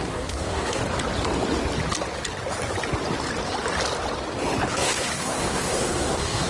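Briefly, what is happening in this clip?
Small waves washing against the rocks at the water's edge.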